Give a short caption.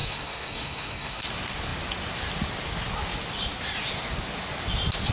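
Wood fire in a steel fire ring crackling.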